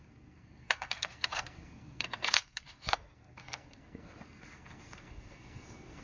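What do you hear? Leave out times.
Rifle shots from a Q Sugar Weasel chambered in 300 Blackout, fired as double taps.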